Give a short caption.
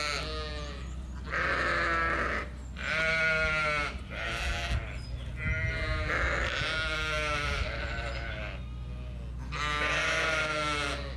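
Zwartbles ewes and lambs bleating, about a dozen wavering calls one after another, some lower and some higher-pitched.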